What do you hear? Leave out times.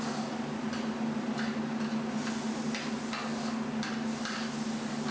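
Metal spoon knocking and scraping against a metal sauté pan while diced sausage and vegetables are stirred, in irregular clinks, over a steady low hum.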